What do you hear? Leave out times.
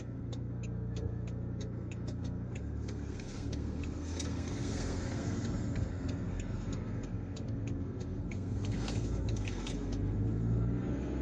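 BMW F10 520d's four-cylinder diesel engine heard from inside the cabin while driving.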